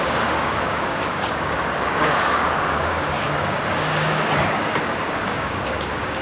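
Steady road-traffic and engine noise, with a few short knocks; the sharpest comes about halfway through.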